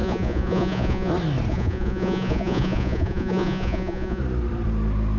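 Yamaha R1 (2002) 998 cc inline-four sport bike engine revved in quick blips from idle, about six rises and falls in pitch, then dropping back to a steady idle about a second before the end. The engine has 100,000 km on it and has never been opened.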